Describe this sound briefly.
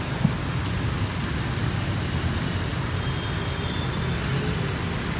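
Steady low rumble and hiss of street traffic.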